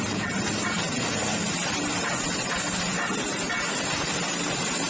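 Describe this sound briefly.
Oxy-fuel cutting torch on a motorised track cutting carriage hissing steadily as it cuts through mild steel plate, with small crackles scattered through it.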